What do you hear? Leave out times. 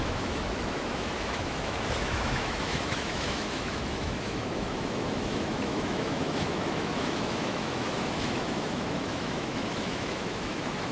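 Ocean surf recording.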